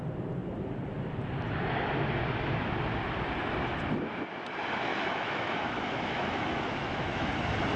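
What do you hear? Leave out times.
Jet airliner engines as one plane takes off and another lands.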